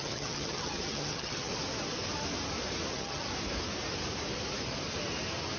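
Steady rushing of a broad row of waterfalls pouring into a lake.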